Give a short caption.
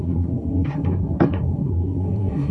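Handling noise of small plastic toy figures being picked up.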